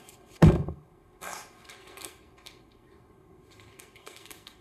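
One heavy thump on the desk less than a second in, as a paper plate is handled and put down, followed by a few softer rustles and small clicks.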